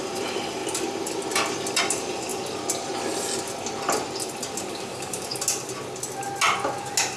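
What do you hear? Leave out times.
Red-hot 1084 steel knife blade in a pot of quench oil: the oil sizzles steadily while about a dozen sharp pings sound at irregular moments. The pinging is the coating of Satanite and anti-scaling compound cracking off the blade as the quench hardens it, not the steel itself.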